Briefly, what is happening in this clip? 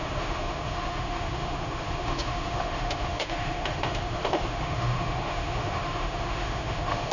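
A steady motor hum holding a few constant tones.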